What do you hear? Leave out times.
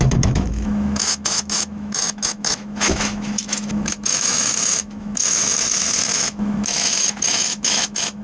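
Electric arc welding on steel strut channel: a rapid crackling and sputtering over a steady hum, in a string of weld runs and tacks broken by brief pauses.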